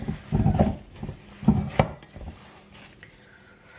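Gloved hands squeezing and kneading a moist mixture of cake crumbs and melted chocolate in a stainless steel bowl, with a few knocks against the bowl in the first two seconds, then quieter.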